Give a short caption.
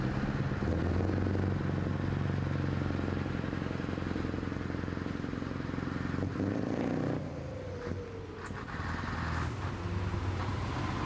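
Scania Torpedo long-nose truck's diesel engine running and pulling away with a heavy lowboy trailer, its low note rising and falling several times through the gears.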